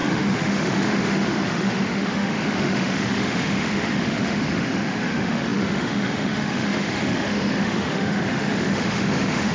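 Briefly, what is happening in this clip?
Freight train passing close by.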